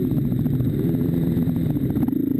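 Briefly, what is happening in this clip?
KTM off-road motorcycle's engine running under load, revving up and down with the throttle so its pitch keeps rising and falling.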